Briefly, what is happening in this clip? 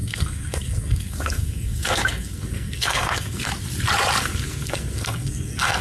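Hands splashing and sloshing in shallow muddy rice-paddy water while feeling for fish.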